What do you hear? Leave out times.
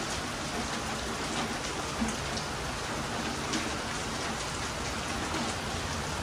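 Heavy rain falling: a steady hiss with many small drop impacts throughout.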